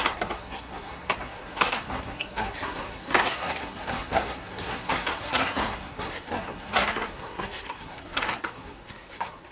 heavy car traffic and trams plus footsteps
international city scapes and social ambiences
Magyarország, European Union